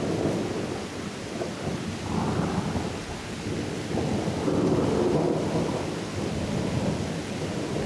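Thunder rumbling over falling rain during a thunderstorm, growing louder about four and a half seconds in.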